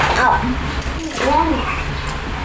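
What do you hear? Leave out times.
Metal forks clinking and scraping on a plate during a meal, in scattered sharp clicks.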